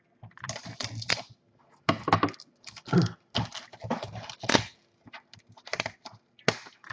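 Plastic shrink wrap crinkling and tearing as a sealed box of trading cards is unwrapped and opened by hand, in irregular rustling bursts with short pauses between them.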